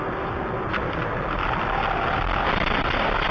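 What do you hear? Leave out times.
Loud, steady rush of road and wind noise from a car driving at highway speed, picked up by a dashboard camera inside the cabin.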